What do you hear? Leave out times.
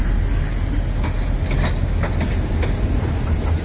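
Freight wagons, a loaded flatcar and gondola cars, rolling past close by.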